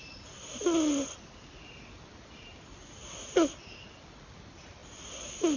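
Sleeping cat snoring: three breaths about two seconds apart, each a hissy draw ending in a squeaky whistle that falls in pitch.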